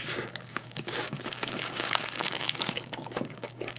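Biting into and chewing a paper-wrapped burger close to the microphone, the wrapper crinkling in the hands: an irregular run of small crackles and clicks.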